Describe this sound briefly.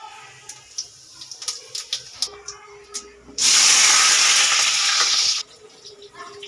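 Cumin seeds crackling and popping in hot oil in an aluminium kadai, with scattered sharp pops.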